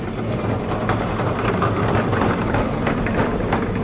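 Busy store ambience: a steady low rumbling noise with scattered faint clicks and clatter.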